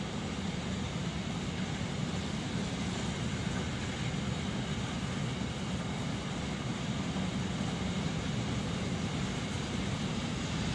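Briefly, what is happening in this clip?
Goods train of open-top freight wagons rolling past.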